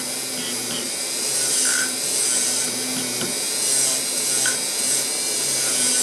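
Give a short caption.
Dental milling machine's handpiece spinning a finishing cutter at about 8000 rpm against the metal walls of a cast crown attachment: a steady whir with a scraping hiss as the walls are milled smooth.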